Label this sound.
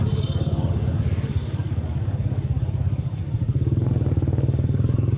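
vehicle engine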